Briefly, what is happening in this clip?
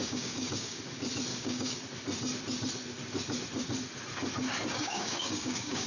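Heavy freight train of open-top gondola wagons rolling past at speed, its wheels clacking rhythmically over the rail joints.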